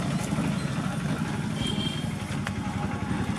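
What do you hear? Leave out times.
A few short, high bird chirps over quiet outdoor ambience.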